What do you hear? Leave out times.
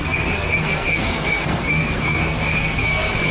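Truck-mounted telescopic crane's hydraulic system running as the boom is worked, with a steady high-pitched whine that wobbles quickly over a low engine hum. The hum drops away late on while a hiss rises.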